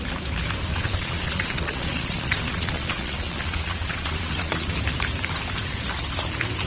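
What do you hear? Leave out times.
Steady rain falling.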